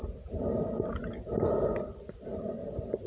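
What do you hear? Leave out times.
Muffled underwater gurgling and bubbling picked up by a phone's microphone submerged in a lake.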